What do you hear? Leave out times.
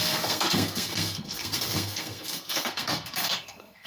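Scattered clicks, knocks and rattles of cable plugs being pushed into the back ports of a desktop computer tower and cables being handled.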